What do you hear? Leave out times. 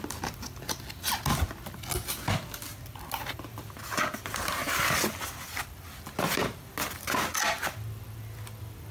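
Unboxing handling noise.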